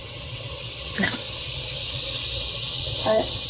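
Steady high-pitched insect buzz, a summer daytime chorus from the surrounding trees, slowly swelling louder, with two short spoken words.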